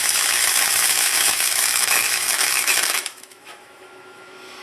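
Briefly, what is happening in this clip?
Stick-welding arc crackling and sputtering steadily while a bead is run along a crack in a steel siren horn.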